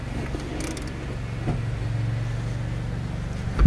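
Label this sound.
engine belt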